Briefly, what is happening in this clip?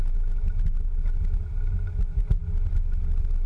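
Land Rover Discovery 2 driving slowly over gravel, heard from low on its rear bumper: a steady, loud low rumble of drivetrain, tyres and wind buffeting the microphone, with a faint steady hum above it and small ticks of stones under the tyres.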